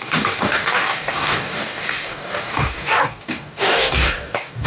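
Rustling and handling noise of paper and clothing as a school bag is slung onto a shoulder, with three dull thumps in the second half.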